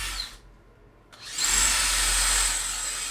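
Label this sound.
drill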